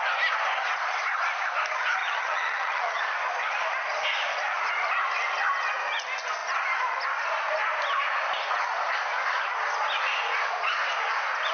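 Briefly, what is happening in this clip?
Pack of hunting dogs barking and yelping without pause, many voices overlapping in a steady din.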